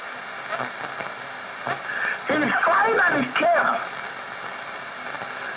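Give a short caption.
A man preaching, heard as a radio broadcast.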